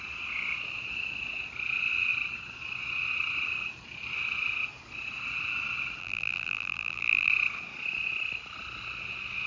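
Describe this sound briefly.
Chorus of gray treefrogs: overlapping trilled calls from several males, almost without a break.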